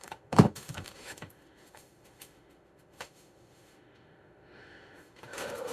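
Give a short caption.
Kitchen utensils and objects handled on a counter: scattered clicks and clatter.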